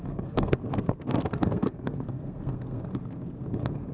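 Road traffic with wind buffeting the microphone, and a run of short knocks, thickest from about half a second to two seconds in.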